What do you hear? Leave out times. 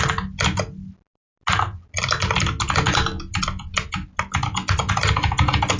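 Typing on a computer keyboard: quick runs of keystrokes broken by short pauses in which the sound drops out completely.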